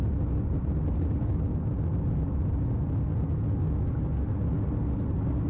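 Car driving along the road: a steady low rumble of road and engine noise that holds even throughout.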